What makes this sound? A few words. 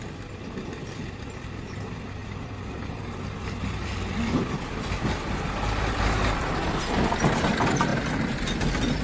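tractor engine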